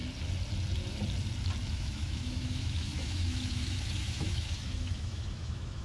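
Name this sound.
frying food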